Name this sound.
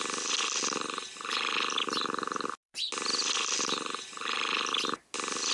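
cat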